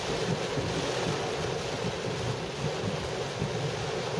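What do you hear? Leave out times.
Heavy rain falling hard on a car's roof and windshield, heard from inside the cabin while driving: a steady rushing noise with no letup.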